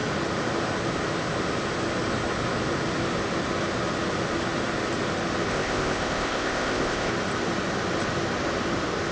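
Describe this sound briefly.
Steady hum and hiss of laboratory equipment and ventilation.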